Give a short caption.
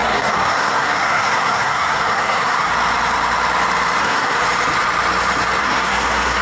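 JR Kyushu KiHa 47 diesel railcar with its diesel engine running as the car moves along the track. The sound is steady and loud.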